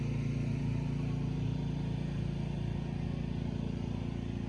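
A small engine running steadily at an even speed, a constant low hum.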